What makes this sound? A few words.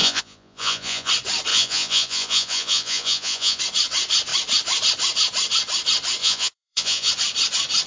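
file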